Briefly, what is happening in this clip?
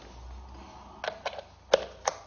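Handling knocks and a few sharp plastic clicks.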